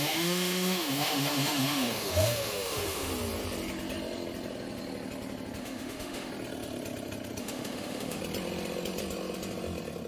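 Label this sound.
chainsaw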